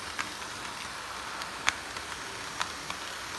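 Model train locomotives and freight cars rolling past on the track: a steady faint hiss of motors and wheels, with sharp irregular clicks from the wheels on the rails, the loudest about one and a half seconds in.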